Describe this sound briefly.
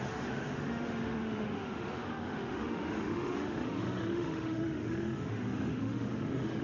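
A pack of BriSCA F1 stock cars' V8 racing engines running hard, a loud continuous drone. The engine pitches keep rising and falling as cars pass and accelerate out of the bends.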